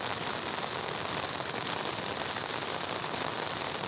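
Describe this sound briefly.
Heavy rain falling steadily.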